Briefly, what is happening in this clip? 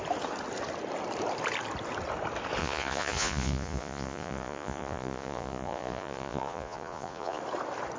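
Sea waves washing onto a beach, with wind buffeting the microphone.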